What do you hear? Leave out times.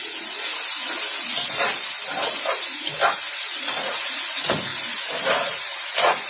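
Washed rice sizzling as it is fried in hot oil with darkly browned onions in a large pot.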